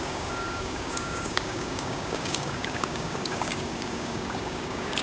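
Hooked carp being played in close at the lake margin, with small splashes and clicks from the fish and tackle scattered over a steady outdoor hiss. Two short, even-pitched beeps come about half a second and half a second in.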